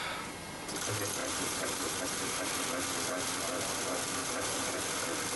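Milling machine spindle turning slowly in reverse to back an M5 tap out of a freshly tapped hole in a toothed pulley. It is faint, with a regular light ticking about three times a second that starts about half a second in.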